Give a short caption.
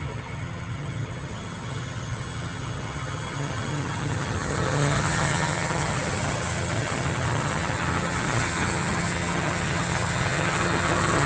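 Heavy diesel trucks labouring uphill, engines droning steadily and growing louder as they come close, with tyres hissing on the rain-soaked road.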